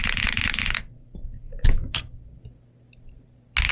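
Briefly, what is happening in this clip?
Typing on a Keydous NJ87 Pro tenkeyless mechanical keyboard with Kailh Box Coffee switches and PBT keycaps.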